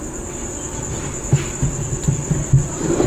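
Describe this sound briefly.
A steady, high-pitched, insect-like tone sits in the background of a quiet room.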